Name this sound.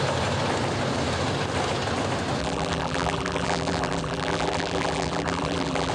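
passenger train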